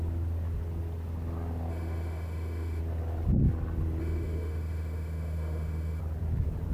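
An 8 iron striking a golf ball off grass: one sharp click near the end. Under it is a steady low hum, and about halfway through comes a dull low thump, the loudest sound.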